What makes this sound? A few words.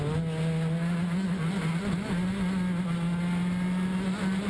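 kart engine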